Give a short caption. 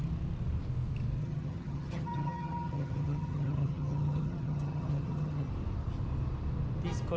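Steady low rumble of city road traffic.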